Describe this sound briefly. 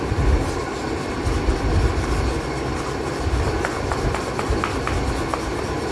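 Light blue oil pastel scrubbed back and forth over drawing-book paper to colour in an area.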